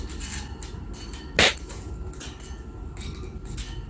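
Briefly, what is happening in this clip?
An African grey parrot moving about its wire cage: faint scattered clicks and taps of beak and claws on the bars.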